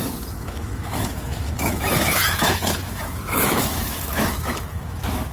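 1/8-scale Arrma Kraton 8S EXB RC truck driving on loose gravel. Its motor and tyres come and go in several short surges of noise as the throttle is worked.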